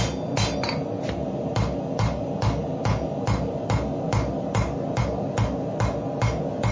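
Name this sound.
hammer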